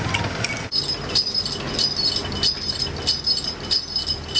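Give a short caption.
A belt-driven pulley machine runs with a fast, regular ticking.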